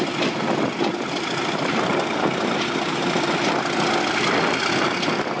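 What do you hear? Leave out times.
English Electric V12 diesel engine of a Class 37 locomotive working under power, heard from the cab side window as the train moves.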